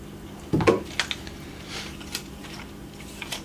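Scattered small clicks and light clacks of hand work as needle-nose pliers seat a snap ring on the plastic belt-wheel shaft assembly of a Polaris 380 pool cleaner. The loudest knock comes a little after half a second in.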